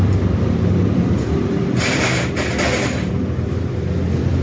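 Diesel engine of a truck-mounted crane running steadily while it lifts a suspended engine, with a harsh burst of hissing for about a second midway.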